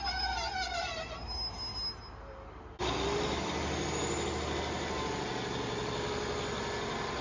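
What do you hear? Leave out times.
Two-car diesel multiple unit train approaching and running along the platform.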